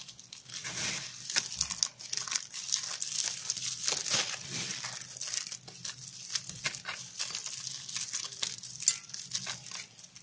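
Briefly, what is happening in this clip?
Dry soap shavings crunching and crackling as a hand scoops, squeezes and sifts through them: a dense run of small crisp crackles.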